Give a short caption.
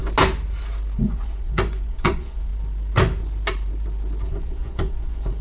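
Hard plastic parts of a Canon MF216n laser printer clicking and knocking as its casing and hinge mount are worked with a screwdriver: scattered sharp clicks.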